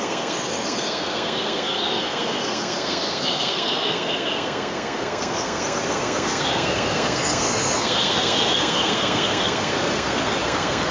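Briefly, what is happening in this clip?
Steady rush of running water that grows gradually louder, with birds chirping over it through the first two-thirds.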